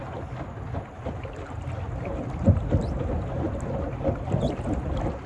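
Wind buffeting the microphone over water lapping against the hull of a small plastic boat under way, with a few irregular low knocks, the strongest about two and a half seconds in.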